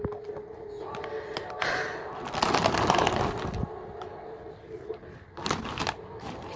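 Foil-lined plastic snack bag crinkling as it is pulled open, with louder rustles about two seconds in and again near six seconds as a hand reaches in among the chips.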